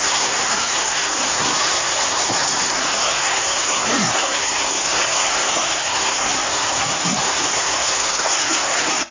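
Shallow creek water running over rocks: a steady rushing hiss that drops out suddenly near the end.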